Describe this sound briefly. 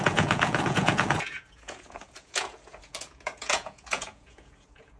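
A knife chopping fast on a cutting board: a few separate knocks.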